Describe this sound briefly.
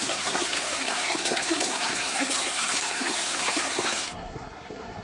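Shallow stream trickling and gurgling over stones, with a few sharp knocks and clinks of cookware being handled.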